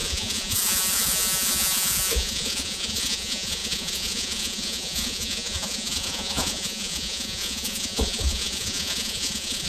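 Italian sausages frying in oil and butter in a skillet, a steady sizzle. About half a second in, a louder rushing hiss lasts about a second and a half, and a few soft knocks come near the start and again about seven and a half seconds in.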